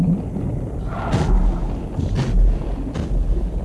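Lava pouring onto the seafloor, heard underwater: a steady low rumble with several sharp cracks and thuds in the middle of the stretch, the sound of molten rock quenching and breaking up in seawater.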